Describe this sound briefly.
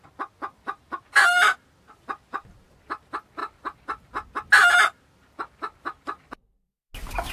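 Hen cackling: runs of short clucks, each ending in a louder drawn-out squawk, repeated about a dozen times.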